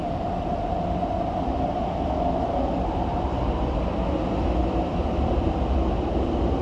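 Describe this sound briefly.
MTR Tuen Ma Line electric multiple-unit train running past along the platform behind the glass screen doors.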